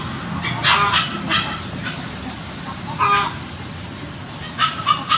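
Domestic poultry calling in the background: a couple of short calls about half a second in, another past the middle, and a quick run of four near the end.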